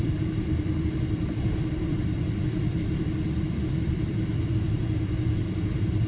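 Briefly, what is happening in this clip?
Boeing 777-200ER heard from inside the economy cabin on its takeoff run.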